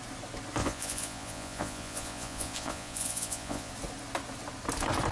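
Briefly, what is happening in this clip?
Gloved hands fitting plastic fuel-pump parts.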